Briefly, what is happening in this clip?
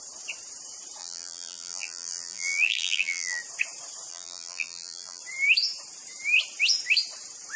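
White-rumped shama singing: spells of loud, varied whistled phrases and quick trills, sweeping up and down.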